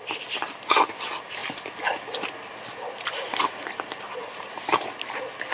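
A dog eating chunks of cooked pork from a stainless steel bowl: irregular wet chewing, smacking and licking, with short clicks of teeth and tongue against the bowl, the loudest about half a second in.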